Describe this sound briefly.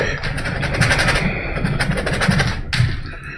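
Paintbrush scrubbing oil paint onto canvas in quick, repeated strokes.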